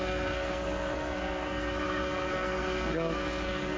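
Unmanned crop-spraying helicopter flying over the fields, its engine and rotor giving a steady drone with a few held tones as it sprays pesticide.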